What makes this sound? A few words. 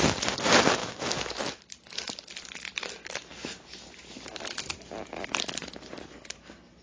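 plastic wrapper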